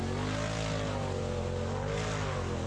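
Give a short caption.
Side-by-side UTV engine revving up and down hard as its tall paddle mud tires spin in deep mud, the pitch rising and falling over and over while the machine fights to climb out of the hole.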